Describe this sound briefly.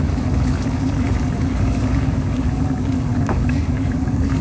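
Chicken adobo simmering in a pan under a steady low hum, with a few light clicks and knocks of a utensil against the pan.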